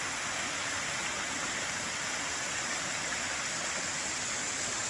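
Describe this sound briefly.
Steady splashing hiss of a tiered public fountain, its arching jets and central plume falling onto the stepped basin.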